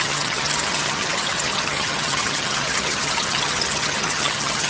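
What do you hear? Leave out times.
A big, fast river rushing: a steady, even hiss of flowing water.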